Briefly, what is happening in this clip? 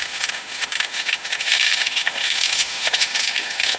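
Handling noise of large cardboard sheets being moved and pressed against a window frame: irregular rustling, tapping and knocking.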